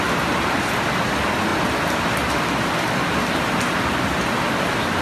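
Heavy rain falling steadily on leafy plants and bare soil: a dense, even hiss with scattered sharper drop ticks.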